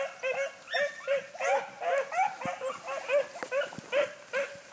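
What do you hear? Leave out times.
A pack of hounds baying on a running track, many voices overlapping in a near-constant chorus.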